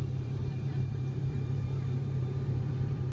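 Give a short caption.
Steady low drone of an airliner cabin in flight: engine and airflow noise heard from inside the cabin.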